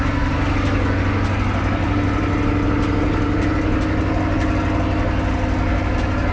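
C8 Corvette's V8 engine idling steadily shortly after a cold start, still warming up.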